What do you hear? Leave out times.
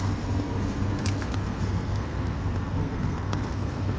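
Steady hiss with a few faint crackles and ticks, like rustling in dry grass and fallen leaves.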